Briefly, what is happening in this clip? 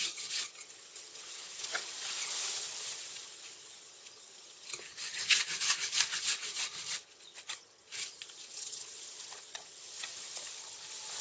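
Silky BIGBOY2000 folding pull saw cutting through a small pine trunk in quick, regular strokes.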